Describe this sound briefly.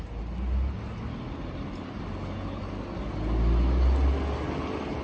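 Road traffic: steady low rumble.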